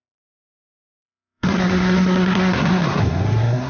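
Drag racing car engines, a turbocharged Subaru Impreza WRX 2.0 and a Volkswagen Golf 1.9 TDI, cutting in suddenly about one and a half seconds in. They run loud at a steady high rev, then drop in pitch about three seconds in.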